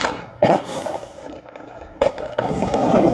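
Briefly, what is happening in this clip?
Skateboard wheels rolling over rough, coarse asphalt, growing louder as the board comes closer.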